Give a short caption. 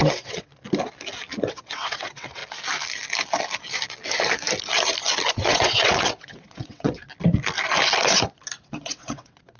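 A sealed cardboard box of trading-card packs being opened by hand: irregular tearing, crinkling and rustling of wrapper, cardboard and foil packs, in uneven spurts.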